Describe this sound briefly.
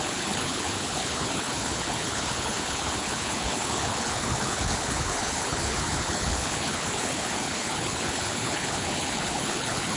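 Minnehaha Falls cascading down stepped rock ledges: a steady, full rush of falling water.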